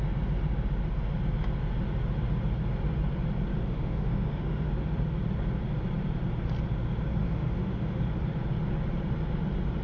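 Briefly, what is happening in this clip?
Steady low rumbling drone of a large Ro-Ro car carrier's diesel engines as the ship manoeuvres slowly into port.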